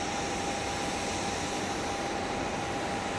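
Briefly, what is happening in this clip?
Boeing 737-800's CFM56-7B turbofan engines running at low power as the jet rolls out along the runway after landing: a steady rush with one steady mid-pitched whine.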